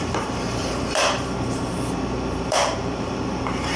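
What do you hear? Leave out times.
Metal spoon tapping and scraping against a metal baking tray while smoothing semolina cake batter.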